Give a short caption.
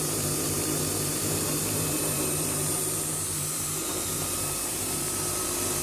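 CNC milling machine running a program: its spindle motor runs with a steady whine over a constant high hiss and a low hum, as the head feeds down to the workpiece for a facing pass.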